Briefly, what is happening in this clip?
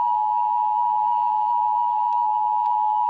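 Emergency Broadcast System two-tone attention signal.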